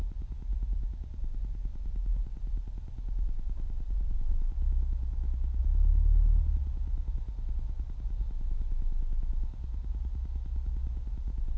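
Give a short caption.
Low, steady rumble of a car's engine and road noise heard inside the cabin in slow stop-and-go traffic, swelling a few times.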